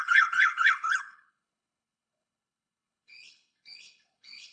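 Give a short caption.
Male Asian koel calling.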